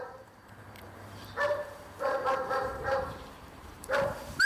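A German Shepherd whining in high, drawn-out cries: a short one, then one held for about a second, then another near the end. A high, steady whistle starts just before the end.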